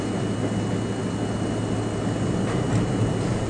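Subway train running through a tunnel, heard from inside the car: a steady rumble of wheels on rail under a low hum, with a few faint clicks near the end.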